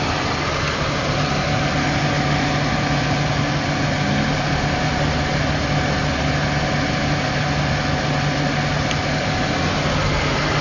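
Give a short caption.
BMW E46 320i's 2.0-litre 24-valve inline-six idling steadily.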